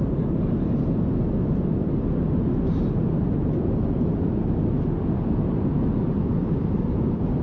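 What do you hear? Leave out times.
Steady in-flight airliner cabin noise: the low, even rush of the engines and airflow heard from inside the passenger cabin.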